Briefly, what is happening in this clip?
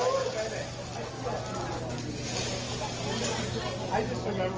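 Hot teppanyaki griddle hissing and sizzling as liquid is squirted onto it from a squeeze bottle.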